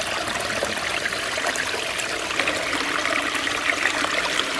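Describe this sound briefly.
Small mountain stream trickling and splashing over mossy rocks, a steady even rush of water.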